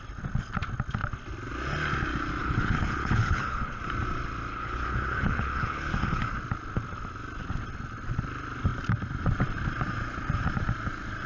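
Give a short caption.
Yamaha XT225 Serow's single-cylinder four-stroke engine running steadily as the dirt bike rides along a rutted, muddy trail, with frequent knocks and thuds from the bumps.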